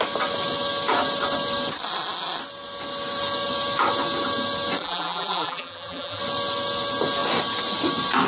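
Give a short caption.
Scattered light clicks and knocks of metal parts being handled.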